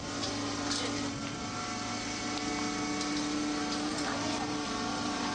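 Steady mechanical drone of a fishing boat's machinery running, a hum with several held tones, with a few faint knocks on top.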